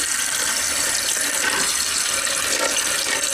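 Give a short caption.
Water rushing into a toilet tank through a newly installed fill valve as the tank refills, with a few light clicks from the valve being handled.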